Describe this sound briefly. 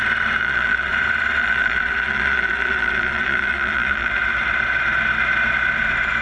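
A 2016 Victory Cross Country 8 Ball's Freedom 106 V-twin runs steadily while cruising, heard from a mount on the moving motorcycle with steady wind and road noise.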